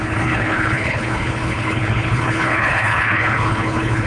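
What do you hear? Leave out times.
A distant engine's steady low drone, with a few fainter higher sounds swelling and fading over it.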